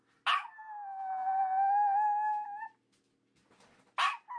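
A small dog howling: one long, steady howl of about two and a half seconds, then, after a pause, a second howl starting near the end.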